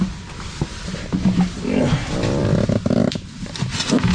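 Knocks and footfalls of a person climbing down through a deck hatch into a boat's engine room, with a sharp knock a little after three seconds in.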